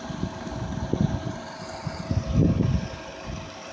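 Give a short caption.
Tractor engine running under load, driving the beaters of a rear-discharge spreader that throws chopped silage onto a pile: a steady mechanical whine over irregular low rumbling.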